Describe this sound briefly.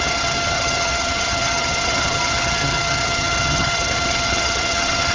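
Steady electrical hiss with a high whine of several constant tones: the recording's own noise floor.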